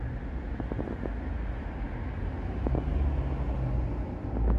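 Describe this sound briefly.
Steady low rumbling background noise, with a few light clicks scattered through it.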